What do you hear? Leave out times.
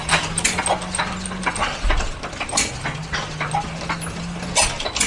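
Antique stationary gas engines running.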